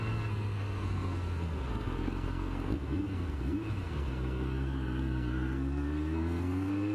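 Yamaha sport bike engine, revs falling as it slows to a stop about halfway through, then rising steadily as it pulls away and accelerates near the end.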